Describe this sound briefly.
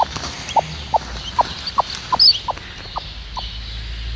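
Newly hatched chicks peeping in short, high cheeps.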